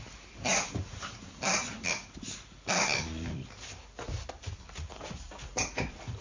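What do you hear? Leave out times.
American Akita puppy giving short sharp barks and growls during play.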